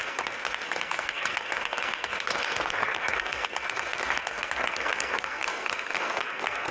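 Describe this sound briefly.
Audience applauding.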